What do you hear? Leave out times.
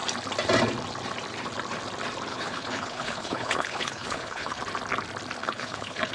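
A pan of chicken and potato stew simmering on a gas stove, the sauce bubbling with a steady patter of small pops.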